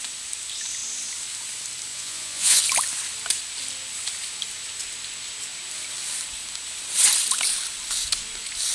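Kayak paddling on flat water: paddle blades splashing in three short surges, with water dripping off the blades over a steady hiss of moving water.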